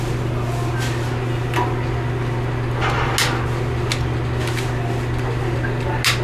Ambient sounds from a Japanese restaurant kitchen in Midtown.